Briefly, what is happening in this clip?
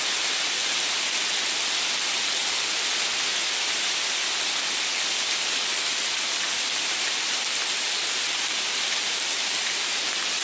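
Steady rainfall in woodland: an even, unbroken hiss of drops falling on leaves.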